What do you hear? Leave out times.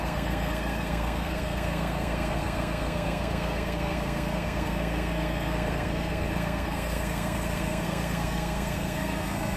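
Portable bandsaw sawmill's engine running steadily under load while the band blade cuts through a white oak log.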